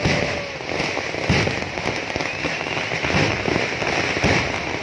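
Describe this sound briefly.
Festival fireworks display: aerial shells and firecrackers going off in a dense barrage.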